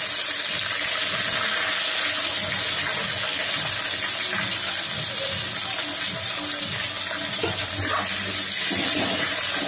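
Sliced onions sizzling in hot oil in a kadhai: a loud, steady frying hiss that starts as the onions hit the oil.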